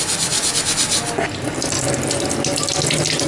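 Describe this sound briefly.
Steel knife blade being scrubbed with a scouring pad in a wet stainless steel sink, washing off rust remover.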